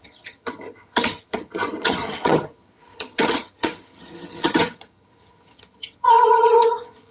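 Protective tape being peeled off a new sewing machine's plastic casing in about five short ripping pulls. Near the end there is a brief wavering pitched tone, like a short hum.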